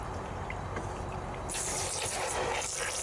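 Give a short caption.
Water trickling steadily as wet, crushed ore is fed and washed through a gold separator's feed bucket, over a faint steady hum from the water pump, with occasional small knocks of the plastic scoop.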